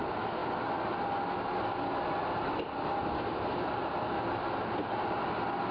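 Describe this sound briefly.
A 1997 Orion V transit bus's turbocharged Detroit Diesel Series 50 inline-four diesel and Allison B400R automatic transmission running steadily under way, with a steady whine in the sound. The uploader says the turbocharger is slightly overblown.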